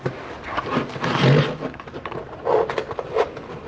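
Masking tape being peeled off painted wood: a few short rasping tears with small clicks and handling knocks, the longest about one and a half seconds in.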